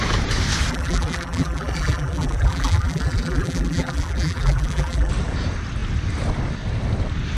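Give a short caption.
Strong wind buffeting the camera microphone over the rush and slap of choppy sea water as a windsurfer sails at speed, with a few sharp knocks along the way.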